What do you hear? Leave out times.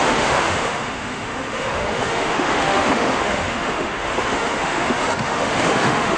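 Small ocean waves breaking and washing up a sandy beach.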